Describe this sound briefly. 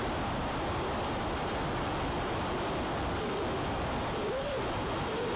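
Loud, steady wind rush on the onboard camera microphone of a Skyfun RC plane in flight, over a droning electric motor and propeller whose pitch rises and falls with the throttle.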